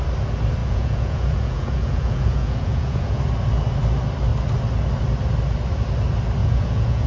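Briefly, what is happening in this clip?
Honolulu Skyline metro train running on its elevated guideway, heard from inside the car.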